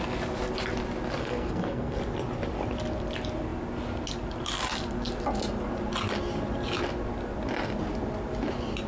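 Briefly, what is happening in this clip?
A person biting into and chewing a piece of fried pizza crust close to the microphone.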